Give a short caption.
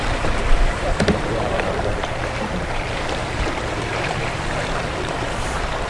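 Water washing and lapping against a slow-moving bass boat's hull.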